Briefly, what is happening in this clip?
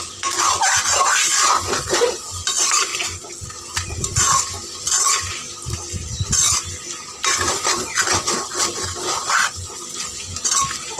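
A metal spoon scraping and clinking against a metal wok as pork pieces are stirred and fried in masala, with sizzling underneath.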